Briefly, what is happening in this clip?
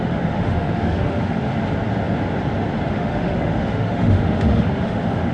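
Isuzu Turquoise midibus's four-cylinder diesel engine idling steadily at a standstill.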